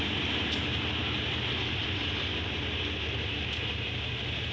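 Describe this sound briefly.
GEA-class diesel-electric locomotive's engine running as it pulls past, its low hum fading as the coaches roll by and slow.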